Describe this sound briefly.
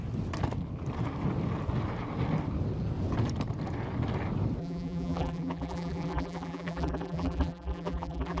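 Downhill mountain bike ridden fast down a rough trail: tyres rolling over rock and dirt under constant wind buffeting on the camera's microphone, with frequent sharp clattering knocks from the bike over bumps.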